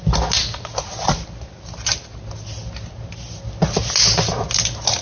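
Comic books being handled and laid out: a handful of short rustles and taps, the loudest about four seconds in.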